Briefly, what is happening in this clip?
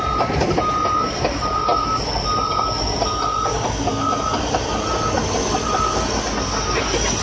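Large crawler bulldozer's diesel engine running with its tracks clattering.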